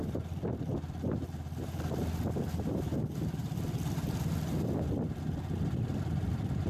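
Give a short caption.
Motorcycle engine running steadily as the bike rides along, a continuous low rumble with short irregular flares.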